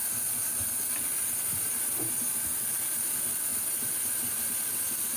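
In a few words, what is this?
water tap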